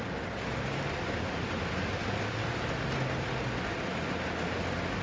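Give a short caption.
Steady rain falling during a thunderstorm.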